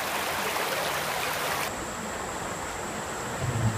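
Shallow river water running over rocks: a steady, faint rush of flowing water that becomes a little quieter about two seconds in.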